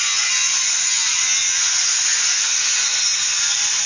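A loud, steady high-pitched hiss of background noise, unchanging throughout.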